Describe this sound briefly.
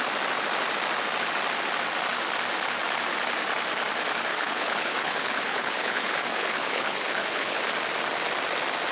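Machinery running in a fiber laser engraving setup.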